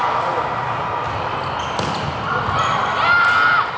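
A volleyball struck once by hand about two seconds in, a single sharp smack over the steady hubbub of the gym. Near the end comes a high-pitched shout from a girl on court, lasting about a second.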